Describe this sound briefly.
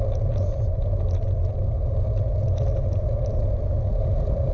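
Bicycle riding along a tarmac lane, heard on a bike-mounted camera: steady, loud wind rumble over the microphone with tyre noise on the road surface, and a few faint ticks.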